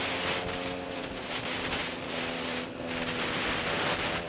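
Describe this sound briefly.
Motorcycle engine running steadily at riding speed, its hum shifting slightly in pitch, under heavy wind rush on a helmet-mounted camera, with scattered knocks from bumps in the dirt road.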